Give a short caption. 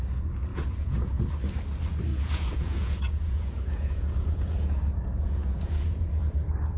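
Wind buffeting the microphone: a steady low rumble whose level flickers constantly.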